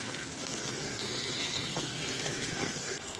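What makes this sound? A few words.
birds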